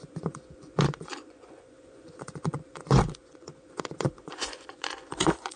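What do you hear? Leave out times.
Close-up handling of a plastic action figure and a hobby servo: scattered small clicks, scrapes and rustles of plastic parts being fitted and trimmed with a hobby knife, with about six sharp knocks. A faint steady hum runs underneath.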